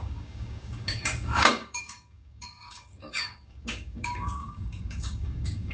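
Metal spoons clinking and scraping against ceramic bowls during a meal, with scattered light clicks, over a low steady hum.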